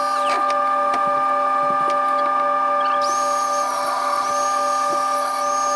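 Angle grinder grinding steel, heard faintly as a steady whine. A higher whine rises about three seconds in and drops away near the end.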